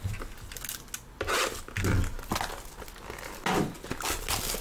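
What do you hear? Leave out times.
Cellophane shrink-wrap being cut with a box cutter and torn off trading card boxes: irregular bursts of plastic tearing and crinkling, with scattered clicks as the cardboard box flaps are opened.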